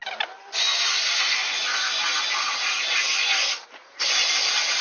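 Handheld electric belt sander running steadily on a solid-wood cabinet, with a brief break just before four seconds in.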